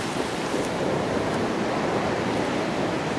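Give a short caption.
Ocean surf washing up a black volcanic sand beach, a steady rush of foaming water.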